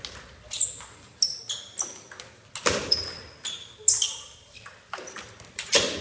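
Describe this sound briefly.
Table tennis rally.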